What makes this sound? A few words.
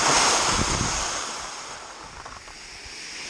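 skis on snow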